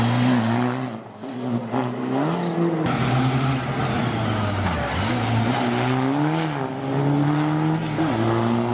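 ŠKODA Fabia RS TDI rally car's turbodiesel engine revving hard on a stage run, its pitch climbing under acceleration and dropping sharply several times on lift-off and gear changes.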